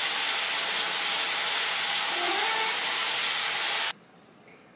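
Food sizzling steadily in a frying pan, cutting off abruptly about four seconds in.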